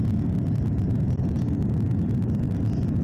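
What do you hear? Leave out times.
Loud, steady low rumble of an Airbus A330 on its landing rollout, heard from inside the cabin: engine and runway noise as the jet decelerates after touchdown.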